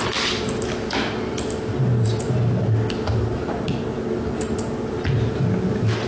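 Sparse light clicks and taps, about one a second, over a steady faint room hum, as people work at a meeting table with laptops and papers; one sharper click comes just after the start.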